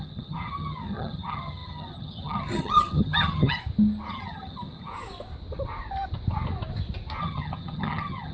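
Young puppies whining and yipping: a run of short, high cries that fall in pitch, about two a second, with a few thumps about two and a half seconds in.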